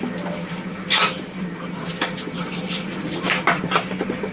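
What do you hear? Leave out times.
Wooden rolling pin rolling out a thin sheet of yeast dough on a floured silicone baking mat: scattered light taps and short swishes at irregular intervals, over a faint steady hum.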